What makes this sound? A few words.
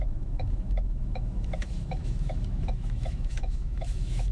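turn signal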